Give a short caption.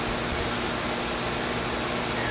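Kitchen range hood exhaust fan running.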